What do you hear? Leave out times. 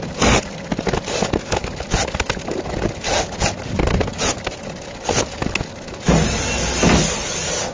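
Plywood sheets knocking and scraping against a light-gauge steel frame as they are handled into place.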